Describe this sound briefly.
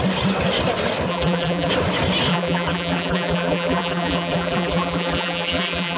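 Motorboat engine running steadily with a rapid, even chugging beat.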